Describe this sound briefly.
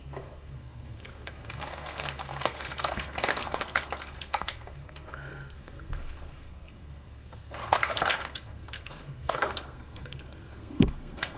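Lego Technic pneumatic garbage truck's rear packer mechanism working: plastic parts clicking and rattling irregularly as the packer blade sweeps plastic wrappers into the hopper.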